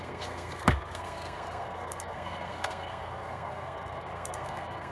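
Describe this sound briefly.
Steady low hum of office room noise.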